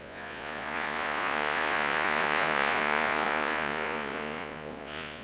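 Theatre audience applauding: the clapping swells for a couple of seconds and then dies away.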